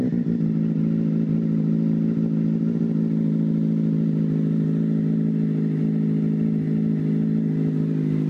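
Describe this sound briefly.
Kawasaki Z800's inline-four engine idling steadily through a newly fitted Ixil twin-outlet slip-on exhaust.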